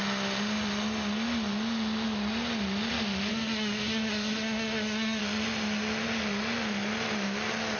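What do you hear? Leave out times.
Turbodiesel pickup engines held at full throttle under heavy load while pulling a sled, a loud steady high-revving drone.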